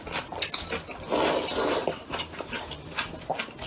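A person slurping thin noodles off chopsticks, with one long noisy slurp about one and a half seconds in and small wet sucking and chewing clicks around it.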